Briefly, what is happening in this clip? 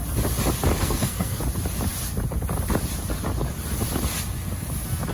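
Water rushing and splashing along the hull of a head boat under way at speed, with wind buffeting the microphone as a steady low rumble.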